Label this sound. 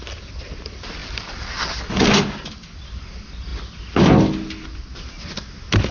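impacts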